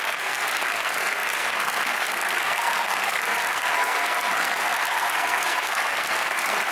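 Theatre audience applauding steadily, a dense even clapping, with a faint drawn-out call from the crowd about two and a half seconds in.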